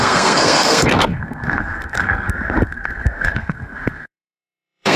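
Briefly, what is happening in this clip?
Whitewater rapids rushing and splashing right against the microphone.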